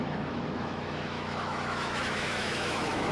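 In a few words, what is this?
jet aircraft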